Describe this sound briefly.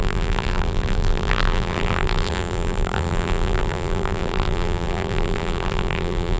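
Kia Picanto hatchback creeping forward at walking pace: a steady low engine hum.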